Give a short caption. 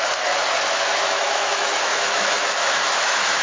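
O gauge electric model train running along its track, a steady clattering rattle of wheels and motor.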